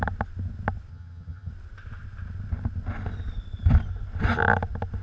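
Wind rumbling on the microphone, with a few scattered sharp knocks and bangs; the loudest comes about three and a half seconds in.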